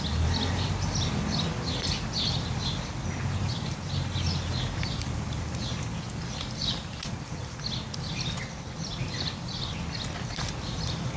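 Ferrets pawing and dipping into water in a plastic basin, with soft splashes and a few sharp clicks, while small birds chirp repeatedly in the background.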